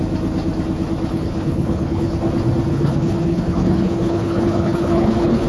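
Front-loading washing machine ramping up in its spin cycle, not yet at full speed: a steady motor hum over a low, pulsing rumble from the drum, with a lower tone slowly rising in pitch and the sound growing a little louder.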